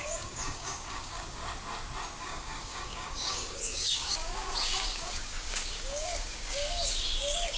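Mixed bird calls: scattered short high chirps, and a series of short rising hoots repeated about one and a half times a second, heard at the start and again from about five and a half seconds in, over a steady low rumble.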